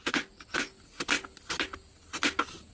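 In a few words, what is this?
knife chopping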